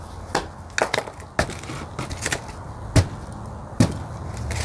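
About six irregular sharp knocks as fresh potting soil is settled into a tall plant pot: the soil jabbed with a stick and the pot knocked against the table so that the soil sinks down.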